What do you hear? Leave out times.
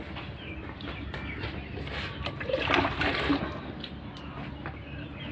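Water being poured onto the soil of potted plants, splashing and trickling in spells.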